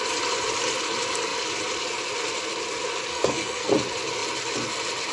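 Chicken pieces sizzling steadily in a hot stainless steel pot, with two brief knocks a little past the middle.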